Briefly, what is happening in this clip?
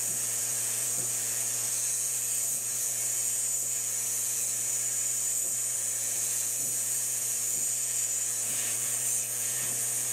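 Sandblasting cabinet gun blasting abrasive against a rusty pressed-steel toy truck part, a steady high hiss.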